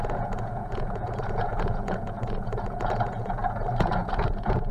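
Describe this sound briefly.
Bicycle riding over a rough dirt path, heard from a camera in a housing fixed to the bike: a steady rumble of tyres and wind with many small rattles and knocks over bumps.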